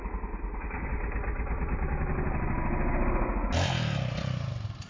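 Dirt bike engine running and revving as the rider rolls on the throttle for a slow-wheelie attempt, getting louder over about three seconds. Near the end the sound changes abruptly to a quieter engine sound.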